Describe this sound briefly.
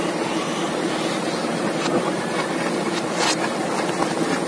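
Dump truck engine running steadily at idle, with a few short metal knocks as the tailgate is unlatched and swung open.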